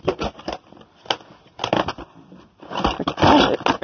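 A cardboard box being cut open with a razor blade and its packaging pulled apart: short scraping and crackling strokes, becoming a dense run of crackle about two and a half seconds in.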